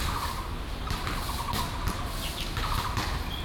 中壢藝術園區, Zhongli Dist., Taoyuan City - in the Park
in the Park, Bird call, play basketball, Footsteps, traffic sound
2 August 2017, 15:19